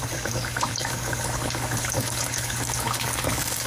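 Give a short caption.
Flour-battered pufferfish pieces deep-frying in hot oil in a saucepan.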